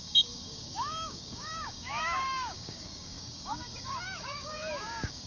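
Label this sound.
crowd voices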